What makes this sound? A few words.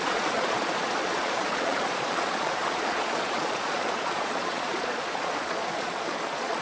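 stream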